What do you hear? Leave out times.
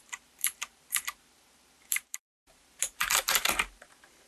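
Mechanical keyboard with Gateron Green clicky (click-jacket) switches in an aluminium case with a brass plate: sharp clicks in short runs, thinning to scattered single key presses.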